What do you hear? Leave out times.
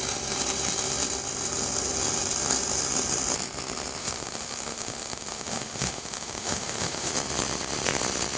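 Flux-core wire-feed welding arc crackling steadily during a fill pass on pipe.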